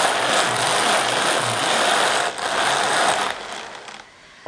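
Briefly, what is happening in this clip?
Hand-cranked Tom Walther 'Rudy' drum carder (72 ppi card cloth) running while carding baby camel hair, a steady mechanical rattle with clicks from the crank and drums.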